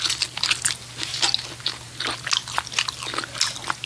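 Close-miked chewing and biting of people eating roast turkey and orange slices: a scatter of short, sharp mouth clicks, one louder click about three and a half seconds in, over a faint steady low hum.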